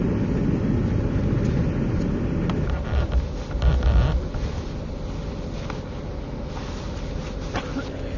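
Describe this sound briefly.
Snow shovel scraping into and tossing snow in repeated, irregular strokes.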